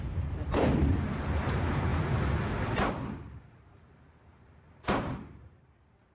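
Gunshots at an indoor shooting range: three loud, sharp reports about two seconds apart, each with a short echoing tail, and a fainter shot just before them.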